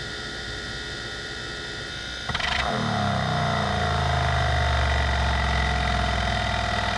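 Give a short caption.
1988 NEC D3122 20 MB hard drive running.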